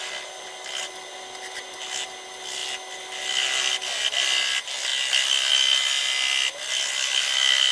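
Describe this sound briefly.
Turning tool cutting the base of a spinning willow bowl on an Omega Stubby 750 wood lathe.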